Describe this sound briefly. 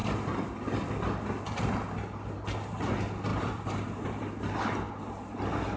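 Car engine and tyre noise heard from inside the cabin while driving, a steady low hum over road rumble that holds level throughout.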